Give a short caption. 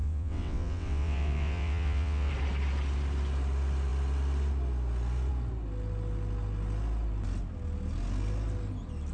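Telehandler diesel engine running under load, its pitch rising and falling again and again as the throttle is worked while the machine drives through snow.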